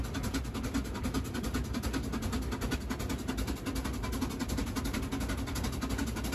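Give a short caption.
Steam road locomotive running under way, heard from its footplate: a steady, dense mechanical rumble of the engine and running gear.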